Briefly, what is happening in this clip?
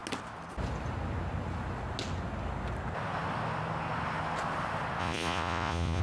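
A baseball popping into a catcher's mitt.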